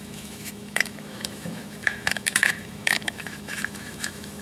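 Needle-nose pliers clicking and scraping against the wire retaining clip in the hub of a Jeep Wrangler's plastic manual window crank handle as the clip is worked out. Scattered small sharp clicks, one about a second in and a quick cluster around two and a half seconds.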